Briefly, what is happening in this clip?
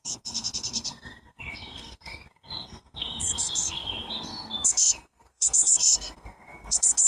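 Blue tits calling.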